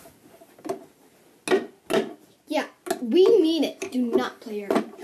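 Model horses being handled: a few sharp plastic knocks and clicks, with a child's wordless voice in the middle for about a second and a half.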